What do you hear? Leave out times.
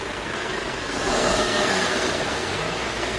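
A DB class 612 diesel multiple unit running over a level crossing.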